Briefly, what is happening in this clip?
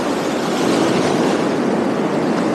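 Sea surf washing and foaming over shoreline rocks.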